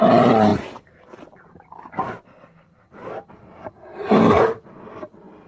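Grizzly bear calling: two loud roars about four seconds apart, the first right at the start, with quieter calls between them and another beginning near the end.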